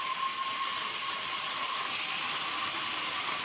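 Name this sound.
sawmill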